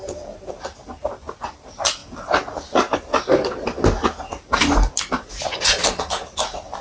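Close-miked eating sounds: wet chewing and lip smacking on mouthfuls of rice and curry, an irregular run of quick sharp clicks.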